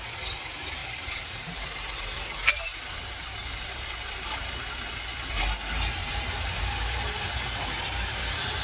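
Farm tractor engine running steadily, then revved harder about five and a half seconds in as its hydraulics start tipping the loaded trailer. A single sharp click about two and a half seconds in.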